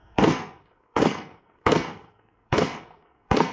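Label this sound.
pistol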